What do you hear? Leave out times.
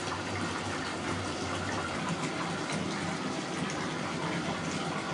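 Bath tap running full into a filling bathtub, water gushing steadily into the foamy bathwater.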